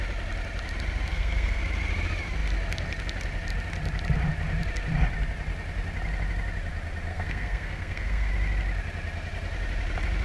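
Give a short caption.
Suzuki DL1000 V-Strom's V-twin engine running as the motorcycle rolls along slowly, heard from the rider's helmet camera.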